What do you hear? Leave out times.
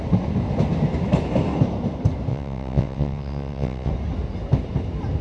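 MEMU electric passenger train running along the track, heard from on board: a steady rumble of the coach with rapid irregular clicking of the wheels over the rails.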